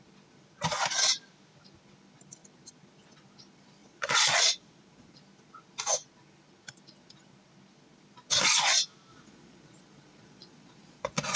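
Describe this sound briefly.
A metal ladle scraping and clinking against the inside of a stainless steel pot as thick rice pudding is scooped out and tipped into a glass jar.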